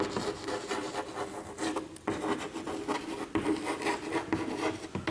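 Chalk scratching and tapping on a chalkboard as words are written by hand, in short irregular strokes.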